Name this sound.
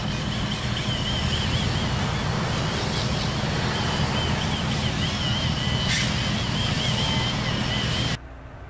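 engine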